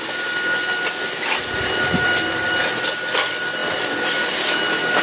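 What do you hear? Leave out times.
Tineco A10 Hero cordless stick vacuum running with a steady high whine and airy hiss as its floor head is pushed across a hard floor, picking up spread debris in one pass.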